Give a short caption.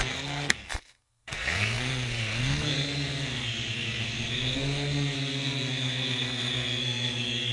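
Syma X1 quadcopter's small motors and propellers whining, heard from the keychain camera strapped on top of it. The pitch wavers up and down as the throttle changes.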